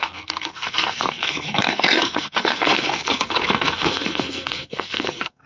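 Packaging crinkling and rustling as it is handled, a dense run of irregular crackles, loudest about two seconds in.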